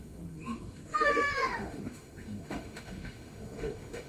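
A single drawn-out animal call a little over a second in, high-pitched and falling in pitch as it ends, over faint background noise.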